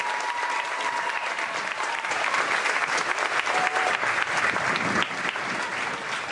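Audience applauding, starting suddenly and easing off slightly near the end.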